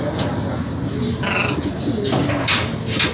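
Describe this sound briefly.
Doves cooing softly and low, with many short sharp clicks and rustles scattered through.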